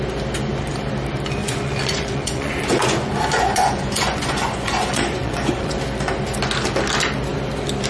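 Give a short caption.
Hand work on wiring.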